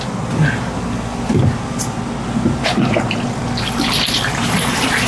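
Water sloshing and a few light plastic knocks as a milk crate of filter media is set down inside a plastic trash-can filter bin, over a steady low hum.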